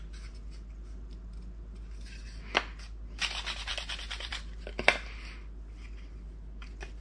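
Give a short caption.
Black truffle shaved on a wooden truffle slicer: bursts of rapid scraping strokes of the truffle across the steel blade. Between the bursts come a few sharp knocks.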